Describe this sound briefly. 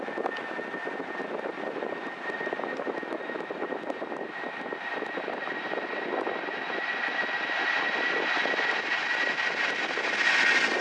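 Boeing 757-200's twin jet engines at takeoff power as it rolls, lifts off and climbs out: a steady high whine over a broad roar.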